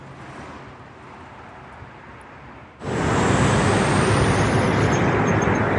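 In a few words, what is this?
airliner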